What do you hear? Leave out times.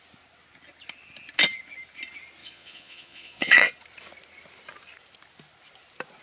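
Metal clanks and clinks of a cast-iron camp pot, its lid and wire bail handle being handled. There are a handful of sharp separate knocks.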